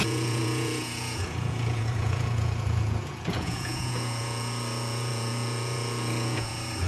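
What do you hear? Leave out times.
Benchtop hollow-chisel mortiser running, its motor humming steadily while the chisel is plunged into a hard maple leg and drawn out again.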